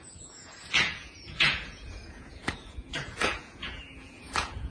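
Hook punches smacking into padded focus mitts: a series of about seven sharp hits, irregularly spaced, the loudest about three and a half seconds in.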